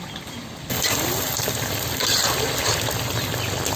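Chicken pieces sizzling in a hot metal kadhai while a metal spatula stirs and scrapes them against the pan; the frying gets louder about a second in, with scattered scrapes and clinks.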